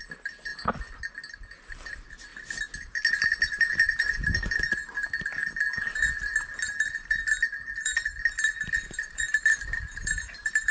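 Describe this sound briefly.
Bells on hunting dogs jangling continuously as the dogs move around and worry a downed wild boar, with a few dull thumps.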